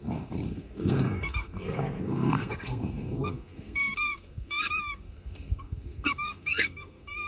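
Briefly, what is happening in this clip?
Irish Wolfhound puppies growling as they tug and wrestle over a toy.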